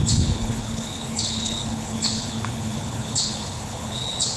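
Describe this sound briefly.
Canada geese honking.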